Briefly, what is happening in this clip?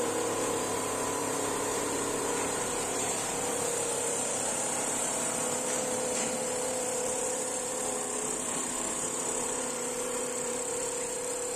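Computer-controlled single-head quilting machines running: a steady mechanical drone from the stitching heads and their drives, with humming tones that shift and come and go as the heads move, over a constant high hiss.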